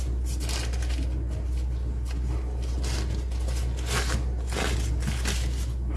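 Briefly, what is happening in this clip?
Baking paper rustling and crinkling in a series of short rustles as a ready-rolled pastry sheet is unrolled and smoothed flat by hand, over a steady low hum.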